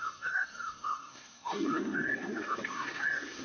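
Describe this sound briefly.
A man whistling a tune in short, quick notes.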